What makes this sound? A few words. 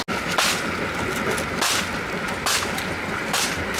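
breaking palm leaves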